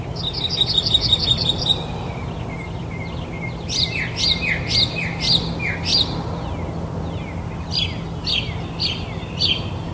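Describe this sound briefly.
Songbirds singing.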